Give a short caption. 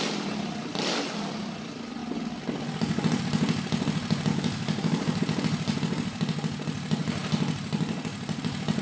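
Built Predator 212 single-cylinder four-stroke go-kart engine with a hot cam, 24 mm flat-slide carburetor and open header pipe.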